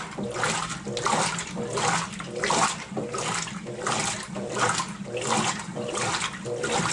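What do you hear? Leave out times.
Consul CWL16 top-load washing machine agitating.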